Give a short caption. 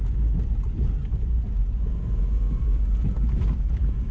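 Inside the cab of a Mitsubishi Delica van driving on a gravel road, its swapped-in Toyota 1UZ-FE VVTi V8 running under a steady deep rumble of engine and road noise.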